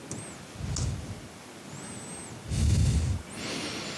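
A man breathing out heavily near the microphone, twice, with one sharp click about a second in.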